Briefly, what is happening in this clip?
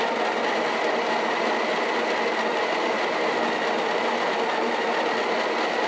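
Breville Barista Express's built-in conical burr grinder grinding a single-shot dose of coffee beans into the portafilter: a loud, steady grinding whirr that starts suddenly and holds even throughout.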